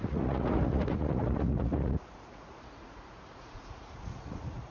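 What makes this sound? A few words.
wind noise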